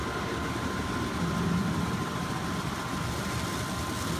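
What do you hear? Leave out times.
Ryko Soft Gloss Maxx rollover car wash running, its foam brushes spinning against a car.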